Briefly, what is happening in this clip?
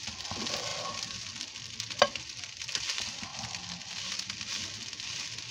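Garlic fried rice sizzling in a frying pan while a slotted metal spatula stirs and scrapes it, with scattered sharp clicks of the spatula against the pan.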